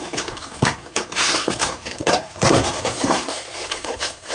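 Cardboard product box and its foam insert being handled as a unit is taken out: rustling and scraping, with a few sharp clicks about a second in and a louder knock about two and a half seconds in.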